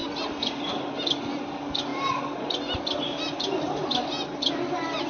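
Caged finches chirping: short, high calls, a couple each second, over a low steady hum.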